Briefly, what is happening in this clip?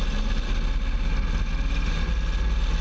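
Motorcycle riding at road speed: a steady engine drone mixed with heavy wind rush on a low, fork-mounted microphone.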